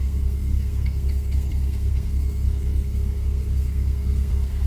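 A steady low hum with no change or break.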